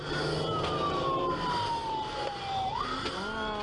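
Police car siren wailing, its pitch falling slowly and then sweeping sharply back up about three seconds in, over a low vehicle rumble.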